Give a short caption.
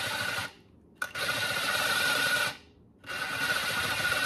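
Cordless drill boring into a pine 2x4 with a spade bit.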